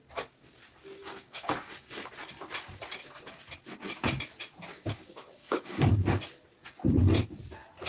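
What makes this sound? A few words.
cleaning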